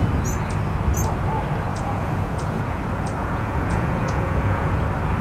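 High, sharp chip calls from hummingbirds, about ten short notes, roughly one every half-second to second, over a steady low outdoor hiss.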